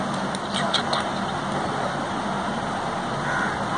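Steady background noise with a faint low hum, and a few faint clicks in the first second or so.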